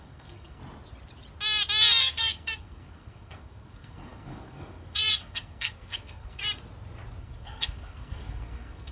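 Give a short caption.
Caged zebra finches calling: short, nasal beeping calls scattered throughout.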